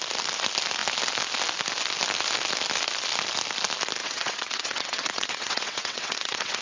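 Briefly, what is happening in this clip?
Heavy rain falling on a Terra Nova Southern Cross 1 tent's flysheet.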